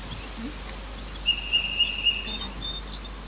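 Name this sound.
bird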